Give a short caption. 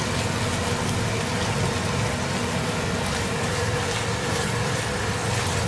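Ground chicken and basil sizzling in a frying pan as it is stirred, over the steady hum of a kitchen ventilation fan.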